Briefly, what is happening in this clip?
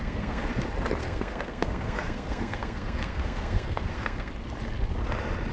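Mountain bike riding a rough dirt trail downhill: wind buffeting the microphone over the rumble of the tyres, with many short clicks and knocks as the bike rattles over rocks.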